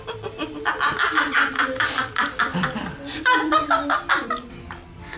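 A person's voice in quick short bursts without words, like breathy laughing, in two runs: from about half a second in for two seconds, then again briefly around three and a half seconds in.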